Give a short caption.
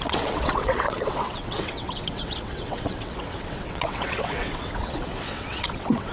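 Canoe paddles dipping and pulling through calm river water.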